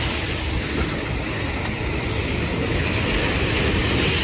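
Wind rumbling on the microphone over the steady wash of small waves breaking on the shore, the surf growing a little louder near the end.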